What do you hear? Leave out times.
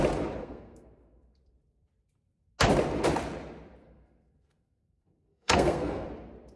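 Bulgarian Makarov pistol firing 9x18mm rounds at an indoor range.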